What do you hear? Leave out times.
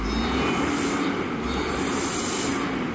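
Volvo garbage truck with a Rapid Rail automated side-loader at work: the diesel engine revs up and down several times while the arm's hydraulics run.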